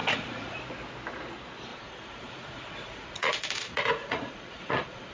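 Sharp clicks and knocks of the hard plastic scanner unit of an Epson L210 printer being handled and lifted: one click just after the start, then a quick cluster of about five between three and a half and five seconds in.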